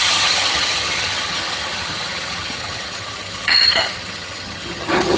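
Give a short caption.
Cornflour-and-maida slurry sizzling as it is poured into a hot pan of fried prawns in sauce.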